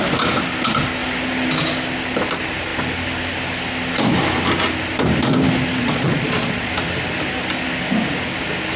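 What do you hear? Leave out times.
Hand tools and metal parts of a Nissan JF017E CVT transmission clinking and clanking during teardown, in short irregular clusters of sharp metallic knocks, over a steady background hum.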